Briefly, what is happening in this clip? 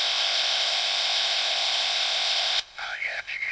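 Loud, steady FM radio static hiss from a receiver tuned to the International Space Station's downlink, heard while the station is not transmitting.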